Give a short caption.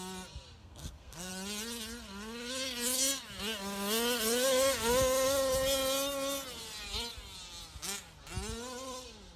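MCD 29cc two-stroke petrol engine of an HPI Baja 5B RC car revving up and down as the car is driven.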